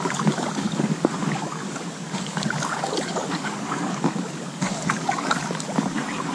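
Kayak paddling: a double-bladed paddle dipping in on alternate sides, with splashing and water dripping off the blades, and many small irregular ticks and knocks.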